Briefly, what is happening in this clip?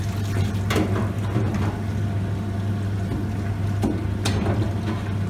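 Kitchen tap running into a stainless steel sink, the water splashing over a lobster being rinsed under it, over a steady low hum. A few brief knocks stand out.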